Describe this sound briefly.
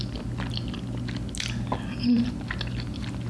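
Close-miked wet chewing and slurping of creamy fettuccine Alfredo noodles, with many small clicking mouth sounds.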